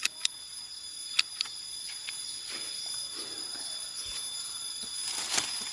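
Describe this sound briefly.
Pruning shears snipping durian branches.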